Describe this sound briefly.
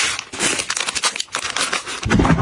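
Plastic-wrapped packets rustling and crinkling as they are handled and packed into a drawer.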